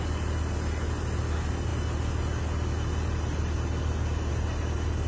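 Combine harvester engine and unloading auger running steadily while threshed rice grain pours out of the unloading spout into a truck bed. A deep, even hum sits under a constant rushing noise.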